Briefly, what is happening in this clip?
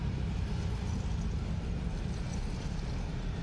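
Street traffic, mostly motorcycles and cars, running steadily across and past the crossing.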